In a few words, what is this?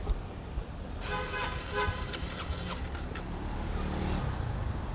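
scooter engine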